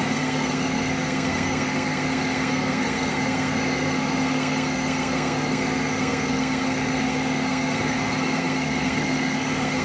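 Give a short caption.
CNC milling machine running steadily with a workpiece spinning in its spindle while it works as a lathe: a constant motor hum with a steady high whine above it.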